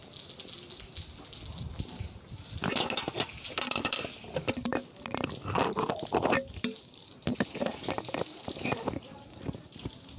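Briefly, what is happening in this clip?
Cyclone wind gusting against the microphone.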